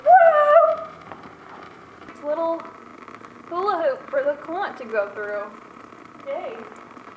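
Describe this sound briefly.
A woman's short wordless vocal sounds, exclamations and laughs, in several bursts over a faint steady hum.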